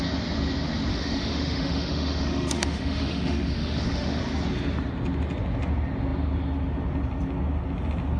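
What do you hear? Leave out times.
Steady rumble and rushing noise inside a 700 series Shinkansen running at speed.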